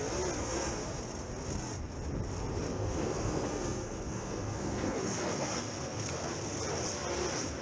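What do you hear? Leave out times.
Dirt Super Late Model race car's V8 engine running, heard through the in-car camera, its note wavering up and down as it idles and rolls at low speed.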